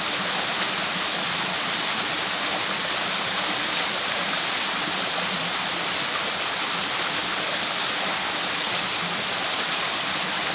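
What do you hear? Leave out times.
Rocky forest stream running over small cascades: a steady rush of water.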